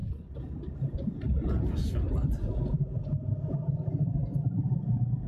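A steady low rumble with muffled voices over it.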